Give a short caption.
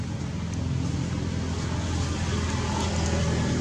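A steady engine drone with a low hum and a hiss above it, slowly growing louder.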